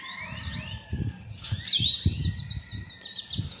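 Birds calling: a mix of chirps and sliding whistles, with a swooping up-and-down whistle about two seconds in followed by a quick run of repeated short notes. Under them runs a low, irregular rumbling on the microphone.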